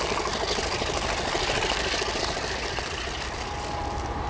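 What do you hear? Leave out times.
Locomotive passing close by, its engine rumbling low under a loud rushing hiss of snow thrown up as it ploughs through the drifts.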